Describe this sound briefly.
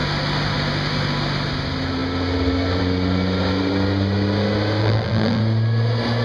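Stage 1 tuned Nissan GT-R R35's twin-turbo 3.8-litre V6 with aftermarket downpipes, midpipe and HKS exhaust, on a chassis dynamometer.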